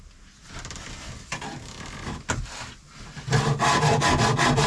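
Hand work on wood inside a boat's locker: a few faint knocks and scrapes, then about two-thirds of the way in, quick rasping strokes of wood rubbing on wood, about five or six a second, which are the loudest part.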